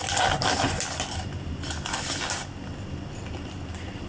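Crinkling of a dipping-sauce cup's peeled foil lid and the paper wrapping as they are handled, in short crackles for about three seconds, then only faint room noise.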